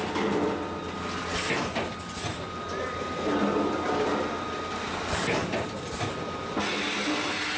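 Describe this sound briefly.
Automatic snack bag packaging machine running.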